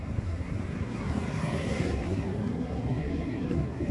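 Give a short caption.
Koleje Dolnośląskie Newag Impuls 31WE electric multiple unit running past along the platform, its wheels rumbling on the rails.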